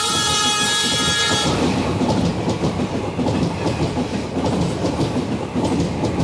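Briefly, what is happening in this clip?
An express train hauled by an electric locomotive passes close by on the adjacent track.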